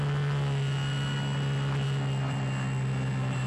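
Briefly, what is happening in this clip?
Electric motor and propeller of a Tundra V2 RC floatplane, heard from its onboard camera: a loud, steady whine.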